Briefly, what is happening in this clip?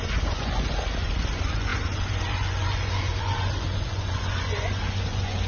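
Cars driving slowly past in a line, a steady low rumble, with voices faintly in the background.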